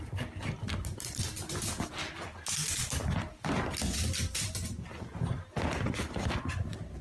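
A shih tzu's paws running and skidding across a wooden floor and rug: a fast, uneven run of claw clicks, scuffs and thumps, with louder scrambles about three, four and six seconds in.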